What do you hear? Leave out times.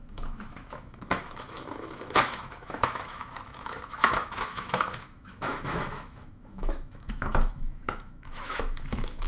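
Hockey card pack wrappers being torn open and crinkled by hand: irregular crackling with many sharp snaps.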